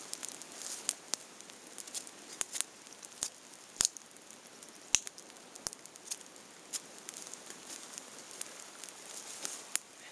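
Raindrops falling close by in an irregular patter of sharp ticks and taps over a faint hiss, with a few much louder taps around the middle.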